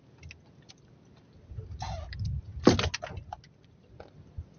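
Scattered light clicks and knocks from a fisherman handling his handline and gear in a wooden outrigger boat, with a short rustle about two seconds in and the loudest, sharpest click just before three seconds.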